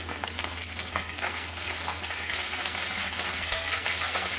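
Curry leaves sizzling in hot mustard oil in a steel kadhai, with mustard seeds crackling and popping. The sizzle grows steadily louder, with one sharp pop a little before the end.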